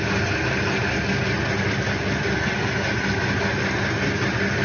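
Kyocera 2040dn laser printer warming up just after power-on, giving a steady mechanical hum.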